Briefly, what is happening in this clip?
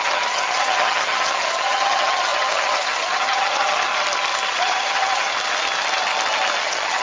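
Steady, dense applause that holds at one level throughout.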